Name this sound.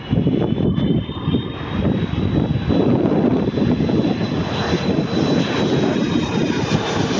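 jet airliner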